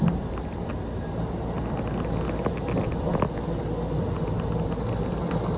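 Chikuho Electric Railway 3000-series electric train running along the line, heard from inside the car: a steady rumble of wheels and running gear with a faint steady hum and a few light clicks.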